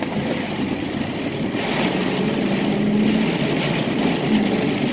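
Dodge Durango pulling away in heavy rain, heard from inside the cab: a steady engine hum under the hiss of tyres on the wet road and rain on the windshield. The hiss grows louder about one and a half seconds in.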